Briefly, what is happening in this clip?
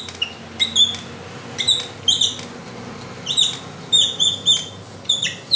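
Dry-erase marker squeaking on a whiteboard as a word is written: a string of short, high squeaks, one for each pen stroke, with brief gaps between them.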